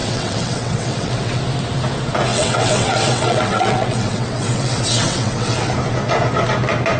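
Curry paste and freshly added coconut water simmering in a stainless saucepan with a faint hiss, while a wooden spatula stirs the pot. A steady low hum runs underneath.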